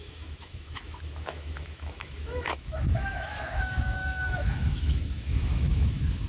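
A rooster crows once, starting about three seconds in: one call that ends on a long held note. Under it runs a steady low rumble, and a few sharp ticks come before the crow.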